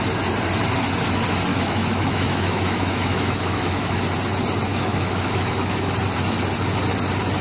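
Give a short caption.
Yanmar crawler rice combine harvester running steadily as it drives and cuts through standing rice: its diesel engine and threshing machinery make a constant low hum under a dense mechanical rattle.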